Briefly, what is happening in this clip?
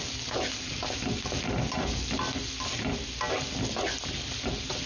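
Diced carrots and onions sizzling in a wok, with a plastic spatula scraping the pan and tossing them.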